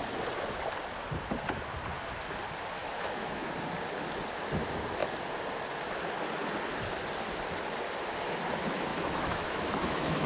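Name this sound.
river water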